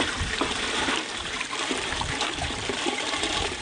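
Water running and splashing in a hose-fed wet-sieving tank while soil samples are worked through the mesh by hand.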